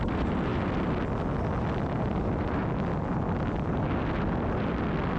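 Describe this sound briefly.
Dirt bike engine running steadily as the bike rides along, mixed with heavy wind buffeting on the helmet-mounted microphone.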